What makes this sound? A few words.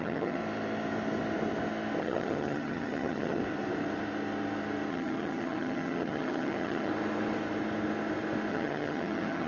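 scooter engine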